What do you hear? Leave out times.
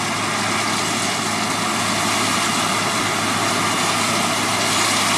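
A tractor running a PTO-driven rotary ditcher as it cuts a trench through turf.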